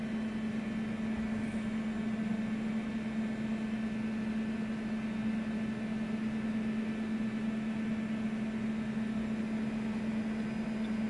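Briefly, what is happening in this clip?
Zayer KP 5000 CNC portal milling machine running under power.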